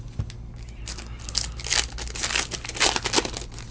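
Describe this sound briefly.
Plastic and foil card-pack wrappers crinkling and tearing as trading cards are unwrapped and slid into plastic sleeves.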